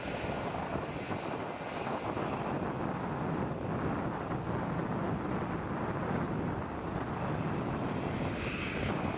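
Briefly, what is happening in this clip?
Jet engine noise from an Airbus A320 airliner at takeoff power during its takeoff roll and climb-out.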